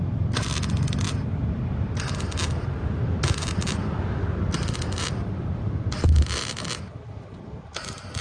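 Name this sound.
air tool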